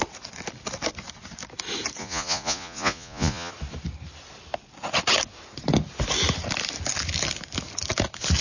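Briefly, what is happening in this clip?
Plastic shrink-wrap being torn and peeled off a sealed cardboard trading-card box.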